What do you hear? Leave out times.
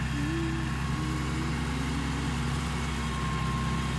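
Farm tractor engine running steadily under load, pulling a shed across the pasture on a tow strap.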